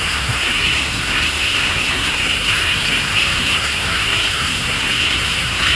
茅埔坑溪生態公園, 桃米里, Puli Township - Wetland Park
Wetland Park, Frogs chirping, Brook, Dogs barking
10 August 2015, ~20:00